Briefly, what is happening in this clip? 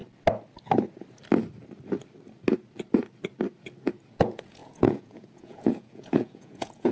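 Close-miked eating sounds: wet lip smacks, sucking and chewing as sticky chocolate spread is licked off the fingers. Many short, irregular smacks and clicks.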